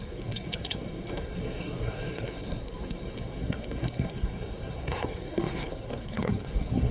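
Small sharp metallic clicks and taps of a Pertronix Ignitor module and its screws being handled and seated on a distributor's breaker plate. The clicks are scattered, with the loudest near the end, over a low steady rumble.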